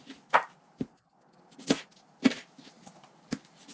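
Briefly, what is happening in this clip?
A chef's knife knocking on a plastic cutting board as raw chicken wings are cut apart at the joints.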